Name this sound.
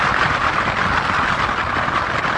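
vehicle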